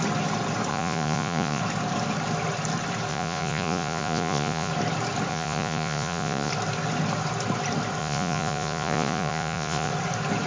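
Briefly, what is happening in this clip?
Kason Vibroscreen vibratory screen separator running with a steady hum while a slurry is poured onto its vibrating screen.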